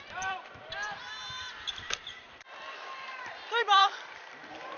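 Live basketball game on a hardwood court: a ball bouncing in sharp knocks, with players' voices calling out in the background and one short, loud shout a little after three and a half seconds in.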